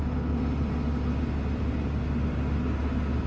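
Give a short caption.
Kubota Grand L 4760 tractor's diesel engine running steadily under load, driving a front PTO snowblower, heard from inside the closed cab.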